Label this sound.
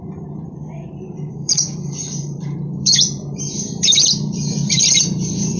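lovebird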